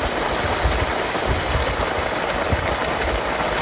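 Water rushing steadily out of the open end of an irrigation line as the line is flushed out under pump pressure.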